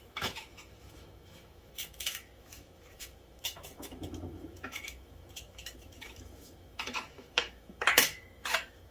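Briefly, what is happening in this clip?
Scattered metal clicks and clinks of hand tools on an engine: a wrench being fitted and worked on a 12 mm bolt at the engine's intake boot, with tools picked up and set down.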